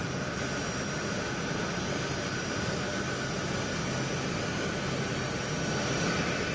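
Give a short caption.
Boeing C-17 Globemaster III's Pratt & Whitney F117 turbofan engines running on the ground: a steady jet rush with a high whine, the mix shifting slightly a few times.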